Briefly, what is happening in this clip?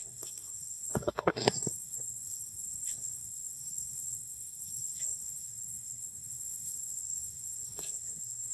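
Steady high-pitched chorus of insects in a rice paddy, with scattered faint bird chirps.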